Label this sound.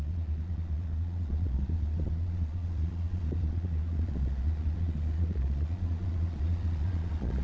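train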